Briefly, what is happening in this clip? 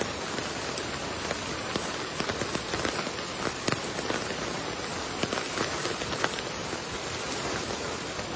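Heavy rain pouring onto flooded ground: a dense, steady hiss thick with small drop impacts.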